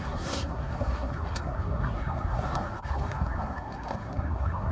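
A few light, sharp clicks as the metal lure and hook are worked out of a freshly landed brown trout's mouth by hand. Under them runs a low steady rumble, with many short falling chirps in the background.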